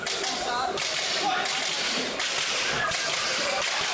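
Noisy crowd in an echoing sports hall during a kickboxing bout: shouted calls from the people around the ring over a steady din, with sharp slaps and smacks.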